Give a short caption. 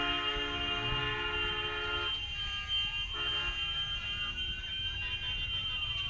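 Car horns honking.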